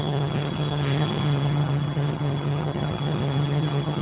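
Steady low hum and hiss of room background noise, with a faint, thin high-pitched whine held throughout.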